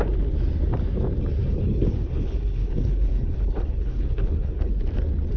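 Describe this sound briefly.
Steady low wind rumble on the microphone of a cyclocross bike ridden at race speed in a strong wind, with scattered sharp clicks and rattles from the bike over rough ground.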